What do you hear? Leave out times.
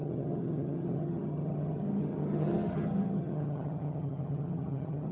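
2015 Ford Mustang EcoBoost's turbocharged four-cylinder engine under full acceleration, heard from inside the cabin during a 0-60 mph run from a dead stop without power-braking.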